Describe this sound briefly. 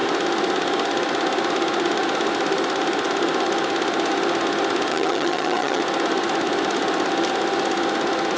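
Steady mechanical whirring with a constant hum, unchanged in pitch and loudness across the picture cuts: the running noise of a film projector, not the motorcycles on screen.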